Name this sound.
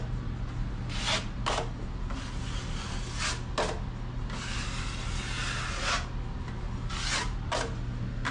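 drywall knife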